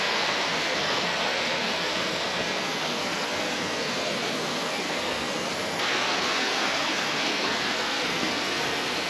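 Loud, steady rushing of a mountain stream or cascade close by, with a sudden change in its tone about five and a half seconds in.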